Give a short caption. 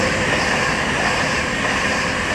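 Passenger train running past on a multi-track main line: a rumble that swells as the train approaches and passes close by.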